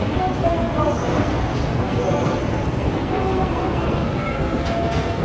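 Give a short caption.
Busy train-station ambience heard from a moving escalator: a steady low rumble with overlapping voices and a few short pitched tones over it.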